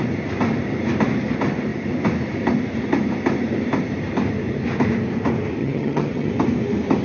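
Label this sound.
freight train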